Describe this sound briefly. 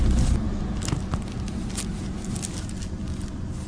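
Steady low hum and rumble inside a tram, with an even, unchanging pitch.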